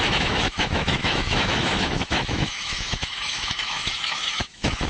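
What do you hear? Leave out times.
Compressed-air blow gun hissing as it blasts dust out of a TVS Jupiter 125 scooter's open CVT belt and clutch housing.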